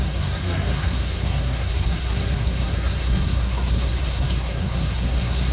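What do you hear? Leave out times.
Cat 314E excavator's diesel engine idling steadily, with a low, even hum.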